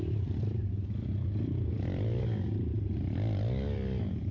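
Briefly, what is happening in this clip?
Pit bike engine revving up and falling back again and again as the bike is ridden off-road.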